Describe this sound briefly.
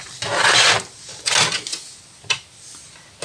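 Plastic watercolour palette box handled and slid on a cutting mat.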